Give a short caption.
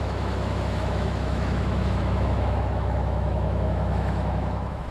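A large party fishing boat's engines droning steadily as it runs close past, over the rush of its wake.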